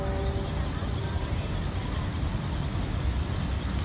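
Steady outdoor urban background noise, mostly a low rumble of distant traffic. A few steady ringing tones die away within the first second.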